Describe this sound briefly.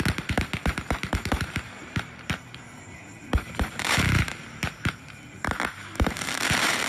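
Consumer aerial fireworks going off.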